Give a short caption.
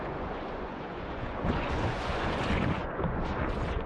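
Whitewater rushing around a kayak, with wind buffeting the microphone.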